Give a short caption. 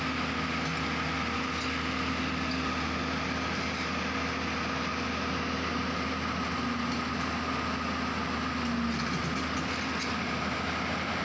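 Tata Hitachi excavator's diesel engine running steadily, with a steady high whine over a low hum.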